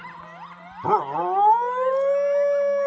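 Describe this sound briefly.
Coyote howling.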